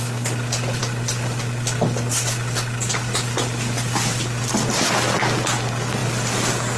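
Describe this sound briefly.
A person moving about a bedroom: scattered rustles, light knocks and footfalls.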